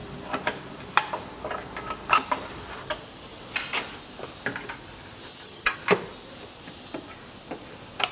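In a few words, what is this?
tools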